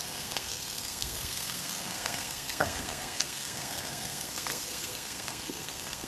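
Wagyu steak pieces sizzling on a gas grill's grate, a steady hiss with scattered small pops of spitting fat. A single light knock about two and a half seconds in.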